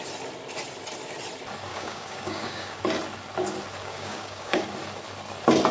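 A spoon and spatula stirring and scraping crumbly food in a stainless steel pan, with a few louder scrapes against the pan in the second half.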